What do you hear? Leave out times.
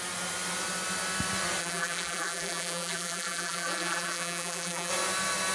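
A hexacopter's six brushless motors spinning 11x5-inch propellers while hovering, a steady multi-toned whine and buzz.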